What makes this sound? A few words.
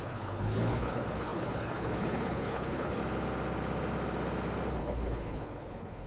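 tractor engine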